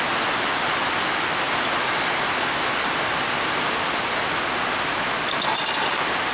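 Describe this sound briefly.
Steady hiss of rain drumming on a tin roof.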